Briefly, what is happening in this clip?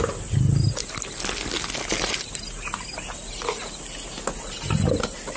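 Lions feeding on an elephant calf carcass: several short, low growls.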